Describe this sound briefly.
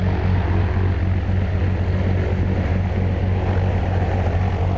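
The engine and propeller of a single-engine jump plane running steadily on the ground, a loud, even drone.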